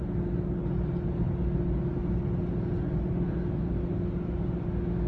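Steady low background hum with a faint constant tone, unchanging and without any distinct knocks or clicks.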